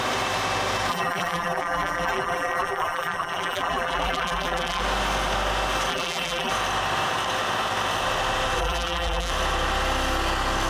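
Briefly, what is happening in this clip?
Heavy asphalt paving machinery running with a steady, even engine drone.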